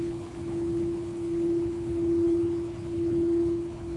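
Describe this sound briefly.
Singing bowls ringing.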